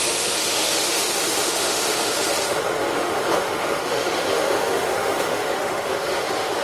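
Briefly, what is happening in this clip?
EMD G12 diesel locomotives with 12-567 engines running steadily as a coal train rolls slowly through the yard.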